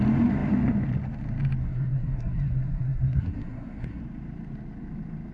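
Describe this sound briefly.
A vehicle's engine running at low revs.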